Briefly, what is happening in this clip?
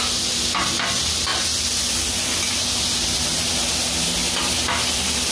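Chopped bacon and ground beef sizzling on a hot Blackstone flat-top griddle, with metal spatulas scraping and clacking on the steel cooktop as the bacon is stirred.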